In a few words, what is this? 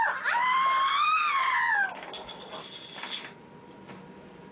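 child voice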